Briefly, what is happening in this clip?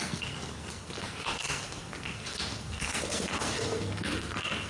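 Kittens crunching dry kibble from a plate.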